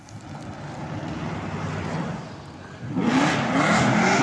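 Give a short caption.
A brown classic American car rolls by on gravel with a modest engine sound.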